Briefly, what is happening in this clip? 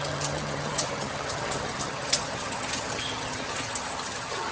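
Backyard hens pecking popcorn off bare dirt: many quick, irregular light taps of beaks on the ground.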